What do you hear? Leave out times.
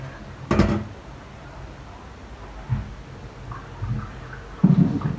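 Utensil clinking and scraping against a pan as a thick red wine gravy is stirred.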